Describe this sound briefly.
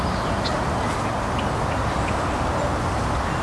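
Wild birds calling over a steady background hiss.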